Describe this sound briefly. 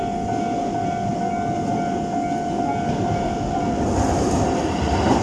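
Keikyu 1500-series electric train slowing into a station across a level crossing.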